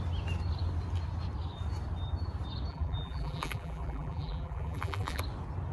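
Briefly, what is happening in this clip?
Sharp clicks of small flakes snapping off the edge of a creek-flint knife blade held in a leather pad, as the edge is pressure-flaked sharp.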